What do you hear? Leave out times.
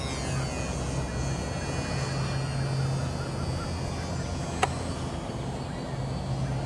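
Thin whine of a ParkZone UMX Polecat's small electric motor and propeller in flight, sliding up and down in pitch as it manoeuvres.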